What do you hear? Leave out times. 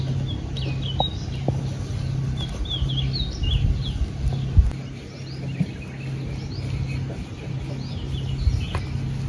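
Small birds chirping and singing over a low steady hum. A run of sharp taps.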